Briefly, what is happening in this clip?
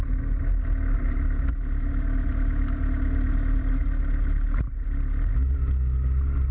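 Motorcycle engines running at low speed as a group of bikes rolls off together, with a heavy low rumble.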